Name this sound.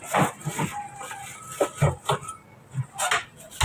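clicks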